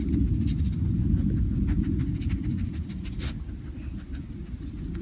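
Dog sniffing and nosing along cinder blocks during a scent search, heard as faint irregular scratchy sniffs and rustles over a steady low rumble of wind on the microphone.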